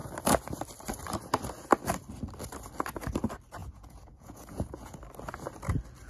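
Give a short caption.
Cardboard and clear plastic toy packaging being torn open and handled by hand, with irregular crackles, crinkles and snaps.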